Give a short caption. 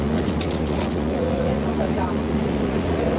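Tour boat's engine running steadily with a low hum, under the rush of wind and water.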